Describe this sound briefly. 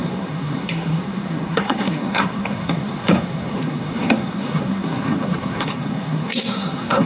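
Scattered light clicks and taps of a screwdriver working at screws and parts in a plastic chainsaw gearbox housing.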